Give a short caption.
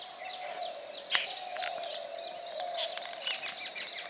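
Birds calling in the wild: a steady, wavering low call runs under repeated short, high ticking trills, with scattered sharp clicks.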